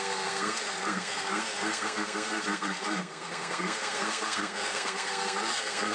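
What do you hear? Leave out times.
Sprocatti rotary-valve two-stroke engine of a Vespa/Piaggio scooter running on the stand, its revs wavering up and down on a newly fitted Dell'Orto 30 VHSH carburettor that has not yet been tuned.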